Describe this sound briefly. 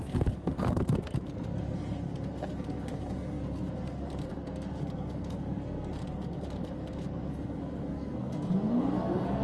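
Caterpillar C13 inline-six diesel engine of a 2007 MCI D4500CL coach, heard from on board, running steadily.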